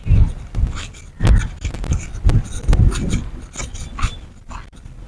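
Footsteps on a paved walkway, irregular thumps about twice a second, mixed with rubbing and scraping from the recording device being carried while walking.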